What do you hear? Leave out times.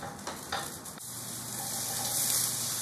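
Garlic and halved cherry tomatoes sizzling in olive oil in a frying pan over high gas heat.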